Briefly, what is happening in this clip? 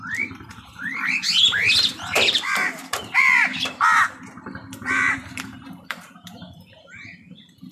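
A flock of house crows cawing.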